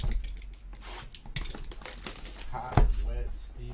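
Cardboard trading-card hobby boxes being handled on a table, with scraping and rustling and a sharp knock about two and a half seconds in as a box is set down. A brief murmured voice around the knock.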